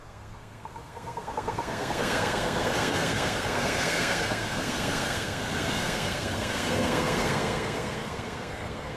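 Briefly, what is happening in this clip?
A train passing through a station.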